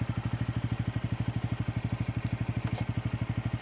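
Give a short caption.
A vehicle engine idling steadily.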